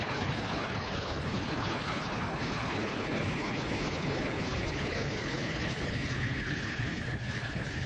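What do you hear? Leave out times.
Jet aircraft engines passing close.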